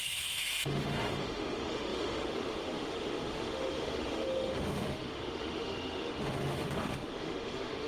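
A high-pitched whine or hiss cuts off sharply about half a second in. A loud, steady engine rumble follows, with a couple of brief sharp knocks.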